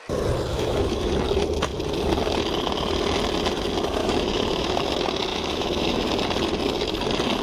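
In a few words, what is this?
skateboard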